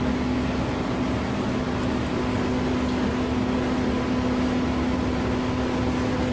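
Steady machine hum of commercial kitchen equipment, holding one low tone throughout, with a single light click about two-thirds of the way through.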